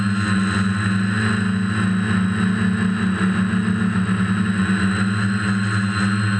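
DJI F450 quadcopter's four electric motors and propellers, heard from the camera on board: a loud, steady hum with a fluttering beat in the middle as the motor speeds drift against each other.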